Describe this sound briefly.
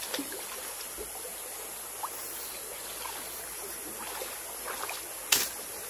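Shallow stream running.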